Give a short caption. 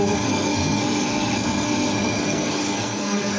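Makera Carvera desktop CNC mill.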